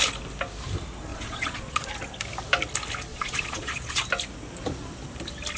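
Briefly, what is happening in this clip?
Hands washing vegetables in a steel basin of water: splashing, trickling and dripping as leaves are handled.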